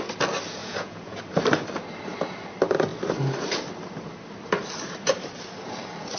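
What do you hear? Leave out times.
Plastic blister-card toy package being handled and turned over by hand: scattered light crinkles, taps and clicks of the plastic bubble and cardboard backing.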